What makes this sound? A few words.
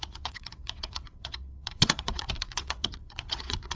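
clicking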